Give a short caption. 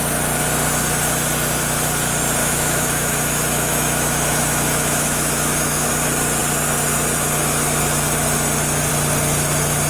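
Wood-Mizer LT40 band sawmill sawing through a large pecan log, its engine running steadily under load with a loud, hissing cutting sound.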